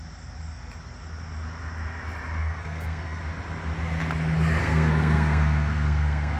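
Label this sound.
car engine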